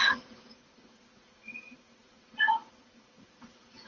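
A woman's laugh trails off in the first moment, then near silence with a faint steady hum and one faint, brief sound about two and a half seconds in.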